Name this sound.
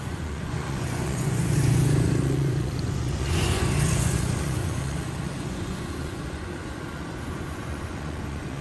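road traffic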